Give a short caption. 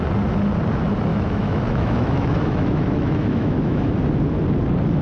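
E-flite Night Timber X in flight, recorded onboard: the electric motor and propeller hum under heavy wind rush on the microphone.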